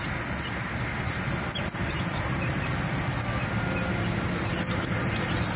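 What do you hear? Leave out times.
Steady high-pitched trill of crickets, with scattered faint short peeps from young chicks and a few light clicks early on.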